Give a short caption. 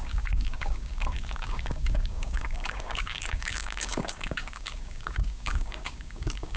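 A small dog eating black beans off a wooden board, recorded close to a sensitive microphone: irregular chewing and licking, many small clicks in no steady rhythm.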